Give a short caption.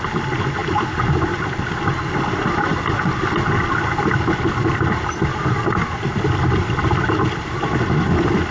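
Water lapping and splashing against the twin kayak hulls of a home-built sailing catamaran under way, in a broken, irregular patter.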